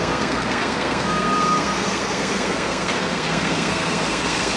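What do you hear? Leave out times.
Construction-site ambience starting after a brief silence: a steady low rumble of heavy machinery and trucks.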